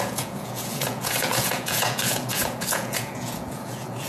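A deck of tarot cards shuffled by hand: a quick run of soft card clicks and flutters that thins out near the end.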